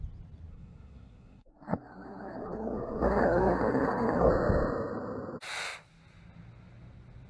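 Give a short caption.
Model rocket launch on an A8-3 black-powder motor.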